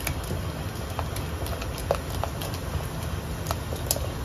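Barbecue sauce boiling in a saucepan while being stirred, with small irregular pops and clicks, several a second, as bubbles burst in the thickening sauce. A steady low hum runs underneath.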